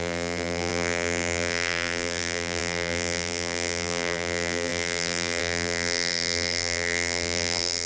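Dental suction and an air-water syringe giving a steady rushing hiss with a faint whistle over the teeth. A single low thump near the end, after which the hiss cuts off.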